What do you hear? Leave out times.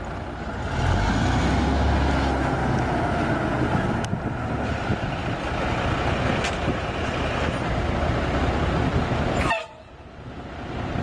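The 1987 Ford LT8000 dump truck's Cummins 7.8-litre inline-six turbo diesel running, with a steady low rumble.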